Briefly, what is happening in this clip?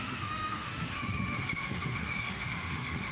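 Children's electric ride-on toy car driving over paving tiles.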